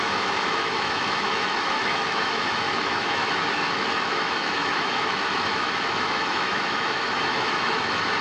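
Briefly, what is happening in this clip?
Alfa Laval BRPX309 disc-bowl centrifuge and its electric drive motor running at speed on a test run: a loud, steady, even whir that does not change.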